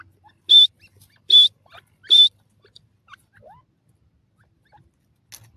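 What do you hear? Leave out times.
Grey francolin calling.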